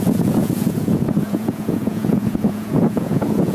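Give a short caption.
Motorboat engine running steadily with a constant low hum while the boat is under way, with water rushing and splashing along the hull and wind buffeting the microphone.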